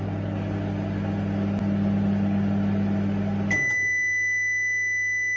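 Sharp convection microwave oven running with a steady low hum that stops about three and a half seconds in as the timer reaches zero. A single long, high beep follows for about two seconds, signalling that the cooking has finished.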